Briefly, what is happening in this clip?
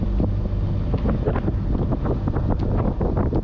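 Wind buffeting the microphone over the steady low drone of a sailing yacht's inboard engine running under way.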